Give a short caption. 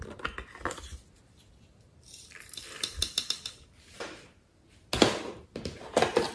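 Small plastic containers handled and shaken, with glitter and sequins poured into a glass tray of slime: irregular clicks and taps of the plastic and short rustling pours.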